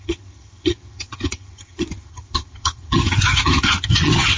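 Horse's hoofbeats in arena sand, soft regular thuds a little under twice a second. About three seconds in, a much louder rough noise takes over as the horse comes close.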